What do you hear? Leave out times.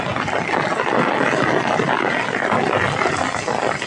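Heavy rain falling on a paved road: a steady hiss of dense drops, with many small sharp ticks through it.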